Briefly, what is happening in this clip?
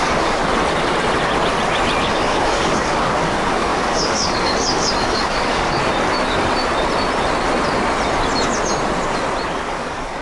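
Steady outdoor background noise, an even rushing hiss, with a small bird singing three short bursts of quick, high chirps.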